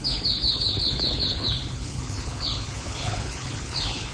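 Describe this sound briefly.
Small bird chirping.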